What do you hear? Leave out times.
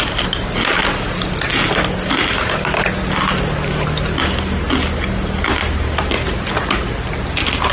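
Crunching as crispy fried chicken skin is chewed.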